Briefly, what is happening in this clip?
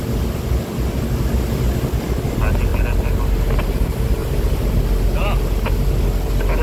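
Tugboat engine running steadily with a constant hum, mixed with heavy wind buffeting on the microphone.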